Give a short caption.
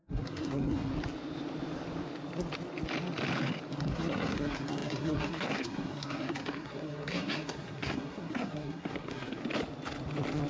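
A swarm of hornets (ong vò vẽ) buzzing in a steady, low drone close around their nest as it is being taken. Frequent short knocks and rustles of handling sound close by.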